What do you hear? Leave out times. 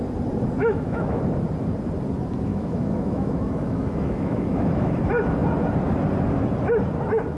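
Film soundtrack under a dialogue-free night scene: a low steady hum, with short pitched tones sounding singly or in quick runs of three or four, about a dozen in all.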